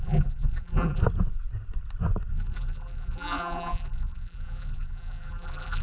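Sea water splashing and sloshing as people dive and move through shallow water, over a steady low rumble. A little past halfway comes one short, loud hissing burst with a falling tone, the loudest thing here.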